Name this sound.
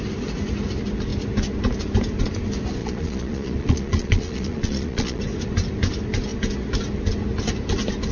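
paintbrush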